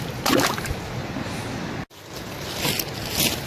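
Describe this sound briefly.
Gold-panning gear being handled on a creekside gravel bar.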